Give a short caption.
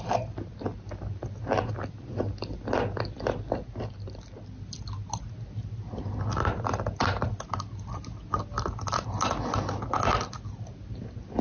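Close-up crunching and chewing of white Turkestan chalk coated in wet Ural clay paste: sharp crunches of bites and chewing.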